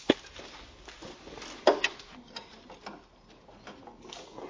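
Scattered clicks and clinks of hand tools on metal during work under a vehicle. There are two sharp ones at the start and the loudest about two seconds in.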